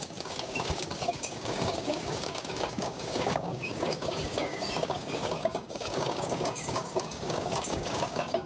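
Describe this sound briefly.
Horse-drawn riding sulky plow at work: a steady metallic rattle and clanking of the steel plow and harness hardware as the team pulls it through the field, full of small clinks.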